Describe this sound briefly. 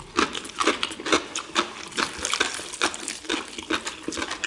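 People eating deep-fried chicken and battered squid.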